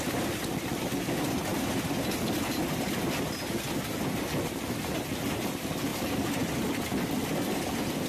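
Heavy hail pelting parked cars and pavement: a loud, dense clatter of countless small impacts.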